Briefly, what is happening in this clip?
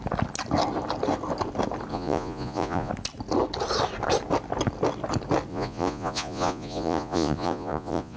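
Close-miked eating sounds of spicy instant noodles with napa cabbage kimchi: a quick, dense run of crunching and chewing.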